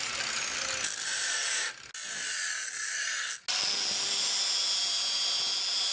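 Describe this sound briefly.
Electric angle grinder running at speed, its abrasive disc grinding and sanding a steel knife blade, a hissing, high-pitched grind.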